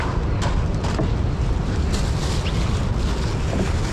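Hurricane wind and rain: a steady rushing noise with a low rumble of wind buffeting the microphone, broken by a few sharp taps and a brief louder gust of hiss in the middle.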